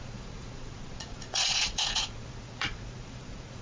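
Go stones clacking as they are handled and set down on a wooden Go board. A short flurry of clicks comes about one and a half seconds in, then a sharp clack at about two seconds, and one more light click just before three seconds.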